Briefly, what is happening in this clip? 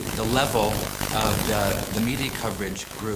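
A man speaking in an interview, over a low steady drone.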